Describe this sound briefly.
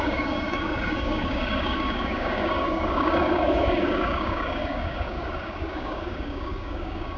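McDonnell Douglas MD 900 Explorer helicopter in flight, its twin Pratt & Whitney PW207E turboshafts giving a steady turbine whine over the rotor rumble.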